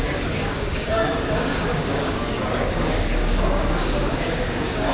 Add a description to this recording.
Still the same evening stroll, place in front of the church, the church bells toll a quarter to nine. In front of the 'Garage' people are chatting.